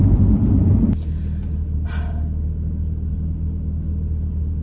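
Low rumble of road and engine noise inside the cabin of a moving BMW M2. About a second in it cuts off abruptly and gives way to a quieter, steady low hum of the car standing with its turbocharged straight-six idling. A brief soft voice sound comes about two seconds in.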